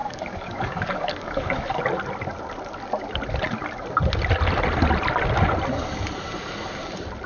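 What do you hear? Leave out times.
Underwater sound of scuba divers breathing out through their regulators: rushing, gurgling bubble noise with crackles.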